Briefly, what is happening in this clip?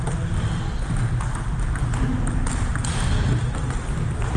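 Table tennis ball clicking off paddles and table in a rally, over a steady low hum in a large hall.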